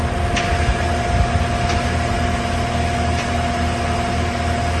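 Heavy construction machinery running: a steady low engine rumble with a steady high-pitched whine over it, and a few faint clicks.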